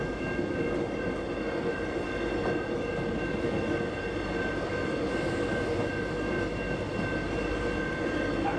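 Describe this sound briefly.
Suburban electric train rolling over a level crossing, wheels and motors rumbling, while the crossing's warning bells ring steadily throughout.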